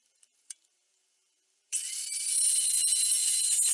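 A few faint clicks, then about two seconds in an Evolution metal-cutting chop saw switches on with a sudden high whine. About a second later its toothed blade starts biting into a metal plate clamped in the saw's vise, adding a rapid rattle over the whine.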